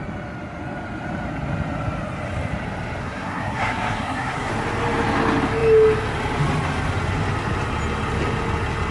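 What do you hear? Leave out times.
Kenworth truck's diesel engine running at close range, getting louder as the truck pulls up alongside, with a couple of brief louder swells.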